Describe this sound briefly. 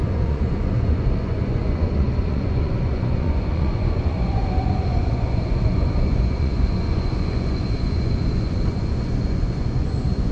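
Steady low rumble of an underground metro station platform, with the station's ventilation and machinery running.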